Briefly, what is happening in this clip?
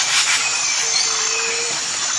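Nature ambience: insects chirping in a steady, fast-pulsing high chorus.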